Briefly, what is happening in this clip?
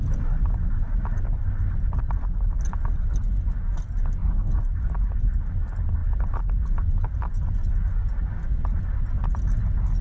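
Steady road and engine noise inside a moving car, a low rumble with many small clicks and knocks running through it.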